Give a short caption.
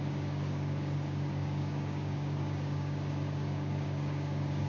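Steady low hum of a cold room's wall-mounted refrigeration unit and its fan, even and unchanging.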